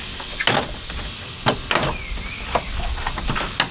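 Plastic push-pin clips popping out of a car's plastic radiator shroud as they are pulled straight up: three sharp snaps, with smaller plastic clicks between them.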